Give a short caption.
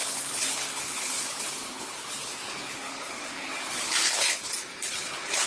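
Vacuum cleaner running over carpet.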